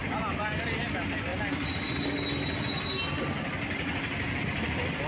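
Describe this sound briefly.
Engine and road noise of a small truck moving through busy street traffic, heard from its open cargo bed, with brief shouts from a man's voice.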